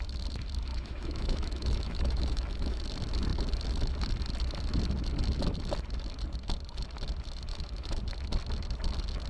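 Mountain bike rolling over a gravel track: steady tyre noise on loose stones with scattered rattles and knocks, under heavy wind rumble on the microphone.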